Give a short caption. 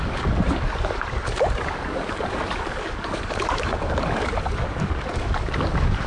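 Water lapping and splashing against a moving kayak, with small irregular drips and splashes.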